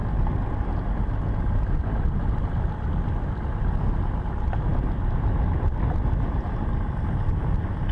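Boat motor running steadily, a low, even rumble with no change in speed.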